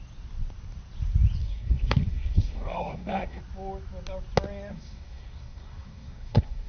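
A baseball smacking into leather gloves in a game of catch: four sharp pops about two seconds apart, over wind rumble on the microphone.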